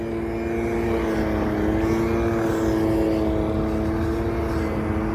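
A steady engine drone: a clear pitched hum over a low rumble, holding nearly constant pitch throughout.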